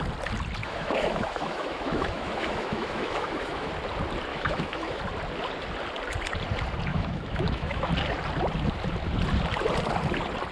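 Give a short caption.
River current rushing and splashing along a sea kayak's hull as it drifts downstream, with wind buffeting the microphone.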